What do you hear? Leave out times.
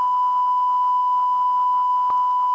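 A steady, unwavering test tone at a single high pitch, the line-up tone at the head of a recorded tape.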